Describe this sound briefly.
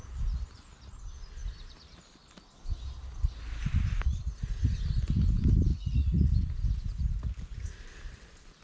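Low, uneven rumble of wind on the microphone with some handling rustle.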